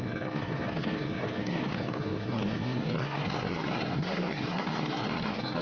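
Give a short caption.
Loud, steady wind rush on the microphone of a motorcycle ridden at speed, with the engine running underneath.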